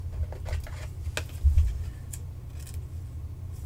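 Trading card being handled and slipped into a clear plastic sleeve: a few faint crisp clicks and rustles of card and plastic, with one soft low bump near the middle, over a low steady hum.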